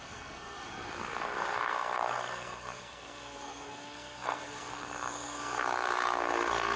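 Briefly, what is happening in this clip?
Align T-Rex 700X electric RC helicopter in flight at a low 1,700 rpm headspeed: a steady rotor hum over the whine of its 850MX brushless motor.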